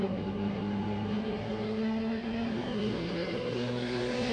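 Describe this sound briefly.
Light limited super stock pulling tractor's engine revving under full throttle through a pull.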